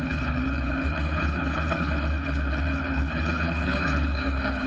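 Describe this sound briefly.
Spider hexacopter's six electric motors and propellers whirring steadily, heard from a camera mounted on the aircraft, over a strong low rumble.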